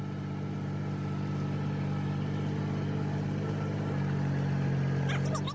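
Compact loader tractor's engine running steadily under way, heard from the driver's seat, its note dipping slightly about four seconds in. A few brief sharp high sounds come through near the end.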